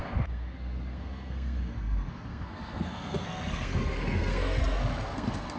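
Freestyle scooter wheels rumbling over concrete paving, getting louder as the rider rolls closer, then a sharp knock near the end.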